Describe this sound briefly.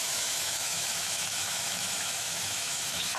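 Freshly added chopped tomatoes sizzling in hot oil and fried spices in a cast-iron kadai, a steady hiss.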